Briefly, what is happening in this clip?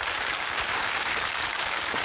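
Studio audience applauding steadily: the dense clapping of many hands.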